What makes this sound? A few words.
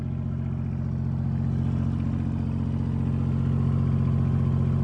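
tractor engine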